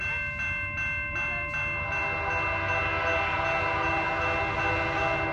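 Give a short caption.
Freight train approaching and passing.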